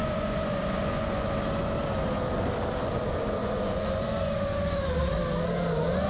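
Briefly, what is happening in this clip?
FPV quadcopter's brushless motors and propellers whining at a steady pitch, heard from the camera on board the drone.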